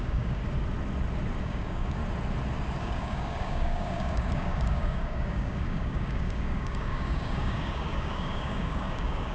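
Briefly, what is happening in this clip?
Steady road traffic noise with a heavy low rumble of passing vehicles.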